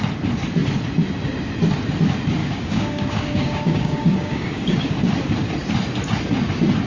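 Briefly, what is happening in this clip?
Passenger coaches of an Indian Railways express rolling past as the train departs, the wheels rumbling and clattering over the rail.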